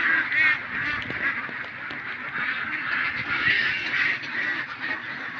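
A large flock of domestic waterfowl calling, many overlapping honks and quacks. Just before the end it cuts sharply to a low rumble of wind on the microphone.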